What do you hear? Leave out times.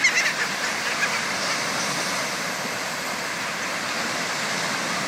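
Steady surf washing on the beach.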